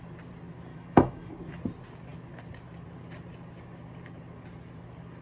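A ceramic plate set down on a wooden table: one sharp clack with a short ring about a second in, then a lighter knock. Faint small clicks of chopsticks and tableware run over a steady low hum.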